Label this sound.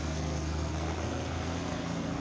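engine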